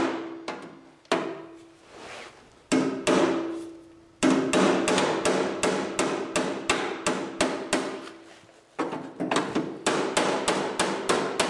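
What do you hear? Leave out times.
Body hammer striking a bent steel sheet-metal panel of an Allis-Chalmers 310 tractor against a dolly held behind it, knocking out dents.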